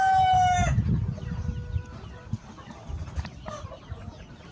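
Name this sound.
chicken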